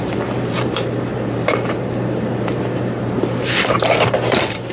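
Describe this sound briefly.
Scattered metallic clinks and knocks of hand tools and parts while a pickup's front strut assembly is taken apart after the coil spring has been compressed, over a steady low hum.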